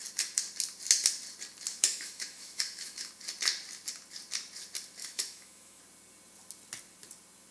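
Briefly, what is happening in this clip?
Hand pepper mill being twisted, its grinder crackling in quick, irregular clicks as it grinds peppercorns.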